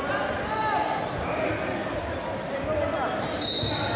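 Spectators' voices echoing in a large gymnasium, over repeated dull thuds. A brief high-pitched squeak or whistle sounds near the end.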